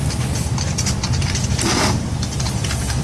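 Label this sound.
drawing on card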